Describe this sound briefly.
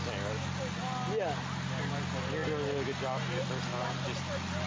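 Indistinct chatter of many voices from spectators and players, no one voice clear, over a steady low hum.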